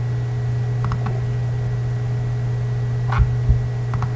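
A few faint computer mouse clicks, scattered singly and in small pairs, over a steady low hum.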